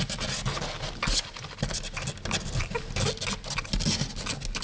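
Newborn puppy's paws scratching and pushing at her box in a dense, irregular patter while she drinks milk from a syringe. This is the pushing reflex she would use on her mother's teats while nursing.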